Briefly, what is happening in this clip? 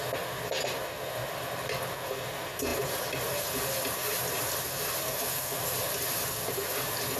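Food sizzling in hot oil in a wok, a steady hiss. A few sharp clinks of a spatula against the wok.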